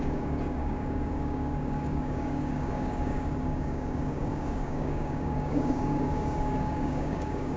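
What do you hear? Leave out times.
Tobu 9000 series commuter train running, heard from inside the car: a steady rumble with an even electrical whine from the traction equipment (an armature-chopper set), and now and then a knock of the wheels over rail joints.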